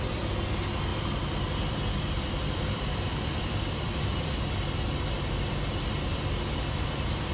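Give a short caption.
Kenworth semi truck's diesel engine idling steadily.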